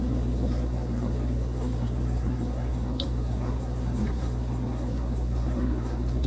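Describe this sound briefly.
Aquarium filter running: steady trickling of water with a low steady hum and scattered small drips.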